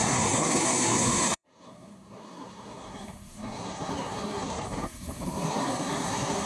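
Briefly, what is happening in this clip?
Canister gas stove burning under a mug of water: a steady hiss starts after a moment.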